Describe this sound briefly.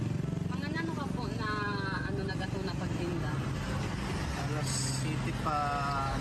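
A man talking in short phrases over a loud, steady low rumble of motor-vehicle engine noise.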